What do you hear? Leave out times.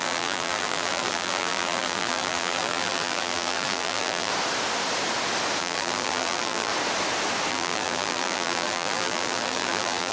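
Waterfall pouring through a rock gorge into its plunge pool: a loud, steady rush of water.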